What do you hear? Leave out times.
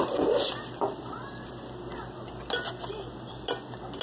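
Metal spoon scooping pudding, clinking and scraping against a stainless steel mixing bowl and a glass serving bowl.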